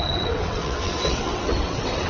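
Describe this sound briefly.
Freight train of boxcars rolling past close by: a steady rumble and clatter of steel wheels on the rails, with brief high wheel squeals now and then.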